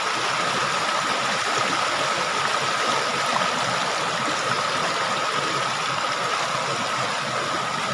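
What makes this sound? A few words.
stream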